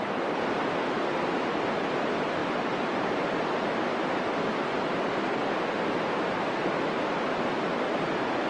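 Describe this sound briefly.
Steady FM receiver hiss from an amateur radio tuned to the ISS downlink on 145.800 MHz, with the squelch open and no SSTV signal yet coming through, only noise.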